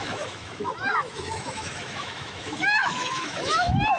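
Shallow sea water splashing and sloshing around children wading and playing. Two brief high-pitched children's calls come about a second in and again about three seconds in.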